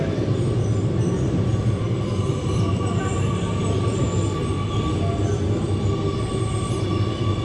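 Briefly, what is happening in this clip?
Amsterdam metro train running beside an underground platform: a steady low rumble with thin high whining tones over it.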